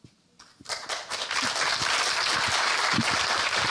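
An audience applauding, starting about a second in after a moment of silence and settling into steady clapping.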